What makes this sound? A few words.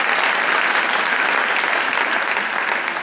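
audience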